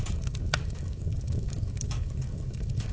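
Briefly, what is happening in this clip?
Fire burning in a fireplace: a steady low rumble of flames with irregular crackles and pops, a couple of them sharper and louder.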